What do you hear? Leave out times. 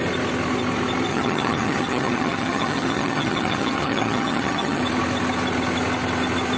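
60 hp Preet 6049 tractor's diesel engine running steadily under load, driving a rotary tiller through the soil, with a high thin whine that comes and goes over the engine.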